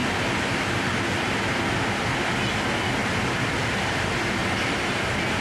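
Steady rushing noise of a JR East EF510 electric locomotive rolling slowly into the platform at the head of a sleeper train, even in level throughout.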